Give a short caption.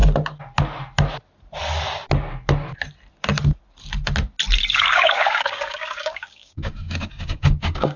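Kitchen cooking sounds cut one after another.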